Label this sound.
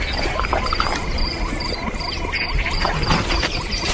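insects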